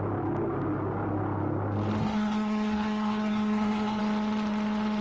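V-1 flying bomb's Argus pulsejet buzzing steadily and loudly in flight. It starts as a low drone, then about halfway through changes abruptly to a higher-pitched buzz with more hiss.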